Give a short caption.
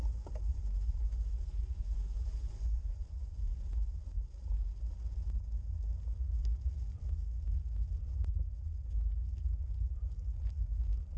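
Steady low rumble of a road bike rolling slowly uphill on a snow-dusted forest track: tyre and frame vibration picked up through the bike-mounted action camera, with a few faint clicks from the rough surface.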